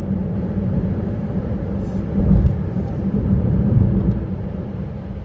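Engine and road noise of a moving vehicle, a steady low rumble that swells briefly about two and a half and four seconds in.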